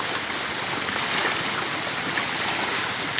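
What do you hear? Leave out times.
Steady rain falling on the river and wet rock: an even hiss with scattered small drip ticks.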